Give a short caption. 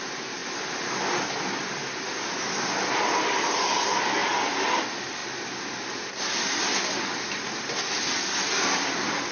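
Carpet-extraction wand hissing steadily as it sucks water out of the carpet.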